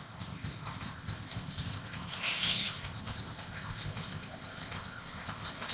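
Insects chirping steadily in the grass: a regular train of short, high chirps about four or five times a second, with a few brief higher hisses now and then.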